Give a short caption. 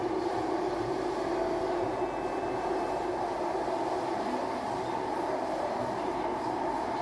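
Cabin noise inside an SMRT C151A electric metro train running between stations: a steady rumble of wheels on the rails and running gear.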